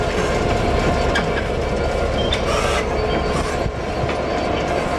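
DB Cargo Class 66 diesel locomotive, with its two-stroke V12 engine running at a steady low rumble, hauling a train of wagons slowly past. A few sharp clicks and knocks of wheels over rail joints are heard along with a faint wheel squeal.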